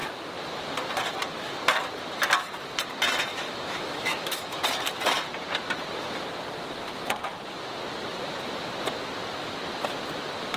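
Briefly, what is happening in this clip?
Steady rush of flowing river water.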